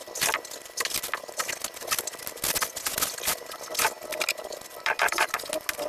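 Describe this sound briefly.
Monitor lizard feeding on a raw chicken breast.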